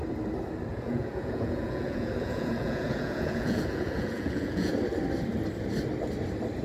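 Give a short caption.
A passenger train rolling slowly past through the station throat, running as an empty stock movement: a heavy rumble with wheels clattering over rail joints and points, and some wheel squeal.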